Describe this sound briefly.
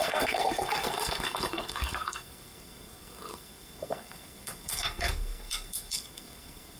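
A sharp click.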